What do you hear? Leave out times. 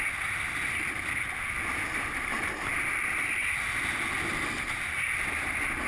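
Wind rushing over the microphone of a skier's camera, with skis hissing over packed snow on a downhill run.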